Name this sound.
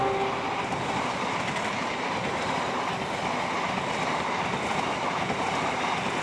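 train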